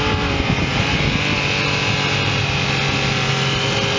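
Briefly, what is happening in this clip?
Yamaha MT-09 SP's inline-three engine running under load at track speed, with steady wind rush over the microphone.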